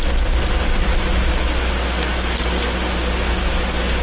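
Computer keyboard keys and mouse buttons clicking irregularly, busiest in the first two seconds with a few more later, over a steady low hum.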